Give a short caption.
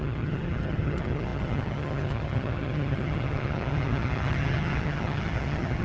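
Spirit Airlines Airbus A320-family jet's engines on final approach, a steady low rumble.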